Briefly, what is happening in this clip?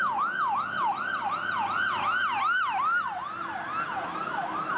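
Fire truck sirens across a few cuts. First a siren falling in pitch.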